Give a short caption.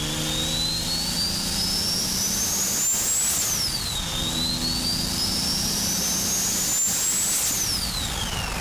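Toyota Supra's single-turbo 2JZ inline-six pulling hard, heard through a microphone in the engine bay.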